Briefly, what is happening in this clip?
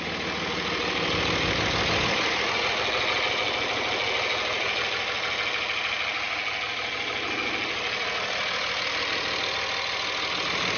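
John Deere 2955 tractor's six-cylinder diesel engine idling steadily.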